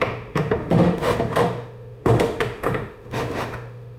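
Hand screwdriver and metal mount brackets knocking and rubbing against the plastic back of a flat-screen TV as the bracket screws are tightened: a few separate knocks and scrapes, the loudest about a second in.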